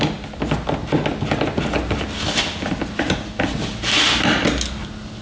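Scattered small clicks and ticks of a hand screwdriver turning a small screw in lightly on a Corvette C7's fender vent trim, with a brief scraping rustle about three and a half seconds in.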